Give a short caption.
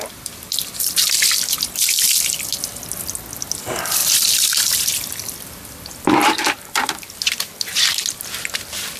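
Water splashing and dripping during a dog's bath, with short hissing bursts of water and scattered small knocks.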